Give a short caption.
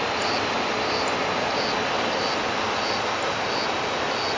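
FedEx McDonnell Douglas MD-11 trijet taxiing, its three jet engines giving a steady, even rumble and hiss at taxi power. A faint, regular high ticking runs through it.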